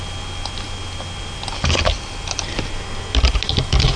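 Computer keyboard typing: a few keystrokes about two seconds in, then a quicker run of keystrokes near the end as a gpg command is entered in a terminal.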